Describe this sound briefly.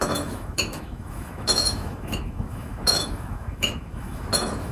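Chopsticks clicking and tapping against a plate as small pieces are picked up one at a time.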